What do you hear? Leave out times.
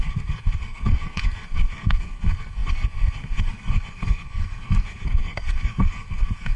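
A runner's footfalls and body jolts on a forest trail, picked up by a body-worn GoPro Hero 3 as a steady rhythm of low thumps, with a few sharp clicks.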